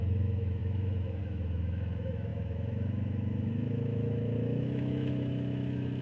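Side-by-side UTV engine pulling at low speed as the machine crawls up a steep rock ledge. The revs climb from about two and a half seconds in and ease off near the end.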